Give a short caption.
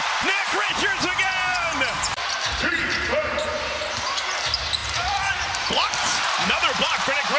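Basketball game sound on a hardwood court: the ball dribbled and bounced, shoes squeaking, over steady arena crowd noise.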